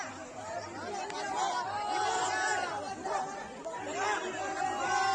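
Many voices talking and shouting over one another: crowd chatter.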